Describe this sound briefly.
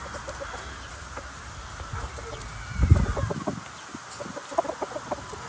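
Roosters in a yard.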